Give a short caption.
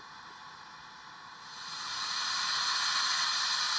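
ESU LokSound V5 micro sound decoder in a ROCO model of the DR class 93 steam tank locomotive, playing steam sounds through its small speaker.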